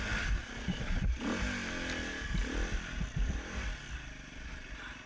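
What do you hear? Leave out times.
Dirt bike engine revving up and down while being ridden over a rough, rutted trail, with rumble and knocks from the ride on the helmet camera.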